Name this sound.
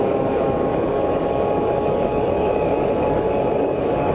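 drone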